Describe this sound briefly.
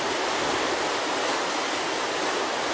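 Whitewater rushing steadily through a river wave hole, an even, unbroken hiss of churning water.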